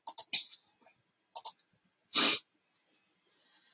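Small mouth clicks from a woman pausing between sentences: a few quick ones, two more about one and a half seconds in, then one short breath about two and a half seconds in. There is dead silence in between.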